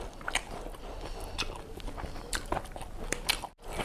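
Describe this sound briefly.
Close-miked eating sounds from two people: biting and chewing, with crunches of raw onion and many small wet mouth clicks.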